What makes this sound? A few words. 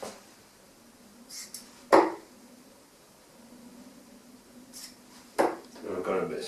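darts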